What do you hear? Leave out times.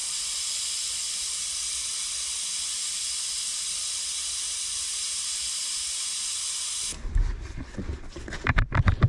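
Air hissing steadily out of the valve stem of a Honda Big Red three-wheeler's balloon tire as it is let down toward the 3–4 psi it runs at.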